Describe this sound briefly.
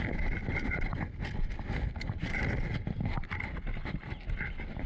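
Rustling and brushing of leaves and stems against the body-worn action camera and gear, with irregular footsteps and knocks as the player pushes through undergrowth and walks along a path. Short high chirps recur many times.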